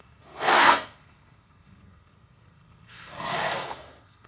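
Arabian horse snorting twice through its nostrils: a short, loud snort about half a second in and a longer, softer one around three and a half seconds in.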